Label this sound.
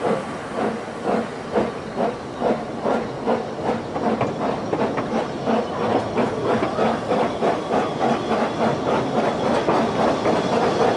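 steam locomotive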